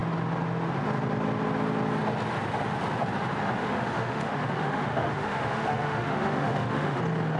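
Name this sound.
car engine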